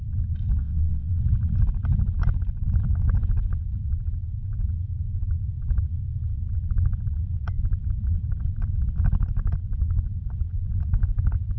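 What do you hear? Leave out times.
Inside a vehicle's cabin while it drives a dirt and gravel road: a steady low rumble of engine and tyres, with frequent small knocks and rattles from the rough surface.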